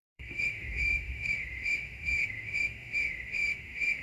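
Cricket chirping: a steady high trill swelling in regular pulses about two to three times a second, starting abruptly about half a second in, over a faint low rumble.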